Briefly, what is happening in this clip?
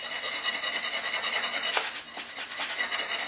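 A piece of steel rebar used as a rasp, its cut burr and ribs scraping and grinding away soft white firebrick to file a round hole to size.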